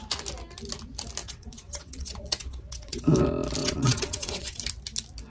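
Irregular quick light clicks and taps from long fingernails knocking on nail products and tools during a manicure, with a short spoken 'uh' about three seconds in.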